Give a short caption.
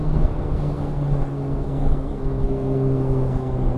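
Motorcycle engine running at road speed with wind rushing over the helmet-mounted microphone; the engine note drops gradually, in small steps, as the bike slows.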